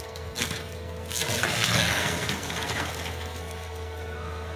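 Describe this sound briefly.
Skid-steer forestry mulcher (Diamond mulcher head on a Cat compact track loader) running steadily, its engine and spinning drum humming, with bursts of shredding and splintering wood as the teeth bite into pine saplings and brush.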